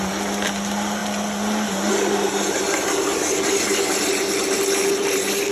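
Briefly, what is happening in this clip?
Countertop blender motor running at speed, churning a mango milkshake.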